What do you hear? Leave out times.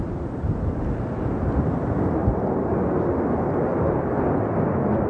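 Jet engine noise of a JF-17 Thunder's single Klimov RD-93 turbofan as the fighter flies a display pass.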